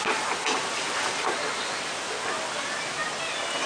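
Two sharp clicks in the first second and a fainter one about one and a half seconds in, from a screwdriver working a screw down into the panning rig's metal frame, then only faint room tone.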